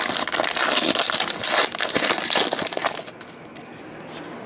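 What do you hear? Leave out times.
Trading card pack wrapper being torn open and crinkled by hand.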